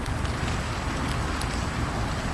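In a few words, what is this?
ambient noise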